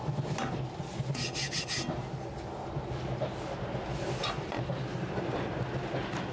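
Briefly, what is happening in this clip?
Steady running noise of a double-decker electric train (Stadler KISS) heard from inside the passenger car.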